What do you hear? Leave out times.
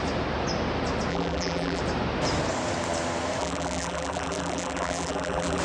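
Tropical forest ambience made of edited-together clips. First a steady high insect trill with a short whistle and a few light clicks.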